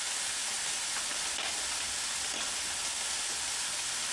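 Chicken and ham pieces frying in a skillet with a steady sizzle. Two short clicks come about a second apart midway.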